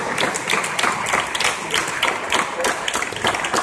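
Audience applause, many hands clapping, slowly thinning out.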